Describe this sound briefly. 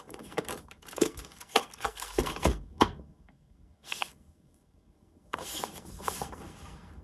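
Paper sleeve packaging of a Hobonichi Techo planner being handled and torn open by hand: irregular paper crinkling and rustling with sharp crackles and tearing, in uneven bursts with short pauses.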